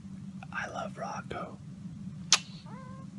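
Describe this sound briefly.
A man whispering softly to a tabby cat.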